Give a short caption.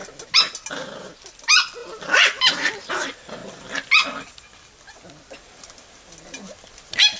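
Sealyham Terrier puppies yapping and barking in play: short, high-pitched yaps in quick clusters of two to five, several times over, with quieter stretches between.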